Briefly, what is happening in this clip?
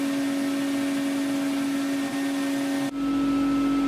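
Steady motor drone from a running OMTech 80 W CO2 laser cutter and its equipment while the laser head moves through a framing pass: one strong constant hum tone over an even whir, unchanging throughout.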